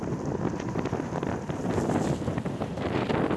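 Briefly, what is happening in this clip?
Wind rushing over the microphone of a camera carried by a mountain biker riding a dirt road, with scattered clicks and rattles from the bike over the rough ground.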